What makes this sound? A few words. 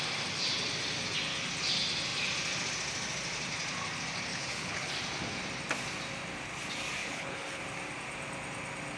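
footsteps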